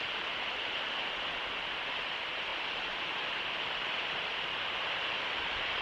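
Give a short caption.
Steady rushing noise of surf and wind picked up by an outdoor nest-cam microphone. It swells gently a few times.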